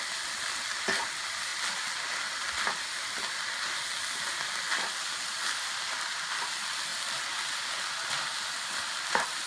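Ground beef with chopped onions, bell peppers and jalapeno sizzling in a nonstick frying pan, sautéing steadily. A wooden spatula stirs it, scraping and knocking against the pan now and then, with a sharper knock near the end.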